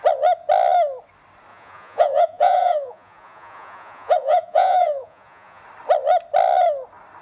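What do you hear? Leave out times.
Spotted dove cooing a rapid, repeated 'gù' call, the kind Vietnamese keepers use to stir other doves into cooing.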